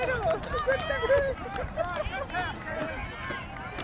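Many overlapping high-pitched children's voices calling and shouting across a soccer field, no clear words, with a few short clicks among them.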